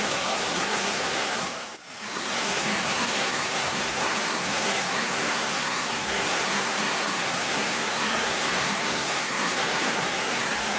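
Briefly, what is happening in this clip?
Rain falling on a wet street, with gusts of wind buffeting the microphone.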